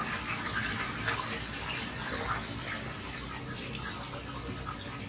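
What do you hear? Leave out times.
Water running steadily into a stone outdoor hot-spring bath.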